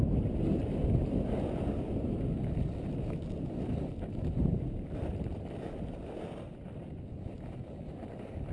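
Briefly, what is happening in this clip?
Wind rushing over an action camera's microphone together with skis scraping on packed snow during a downhill run. The rush is loudest for the first two-thirds.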